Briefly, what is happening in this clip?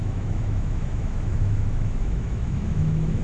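Low rumble of a car driving along a city street, engine and road noise together.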